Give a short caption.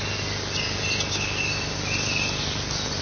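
Forest ambience: birds chirping in short calls over a steady high buzz of insects, with a faint low hum underneath.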